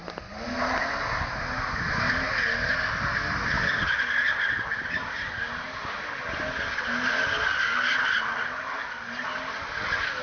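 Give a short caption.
BMW E36 M3 doing doughnuts: its straight-six engine revs up.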